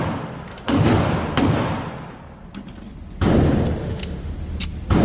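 Gunshots at a range: five loud shots at uneven intervals, each trailing off in a long echo, with fainter cracks from other shooters in between.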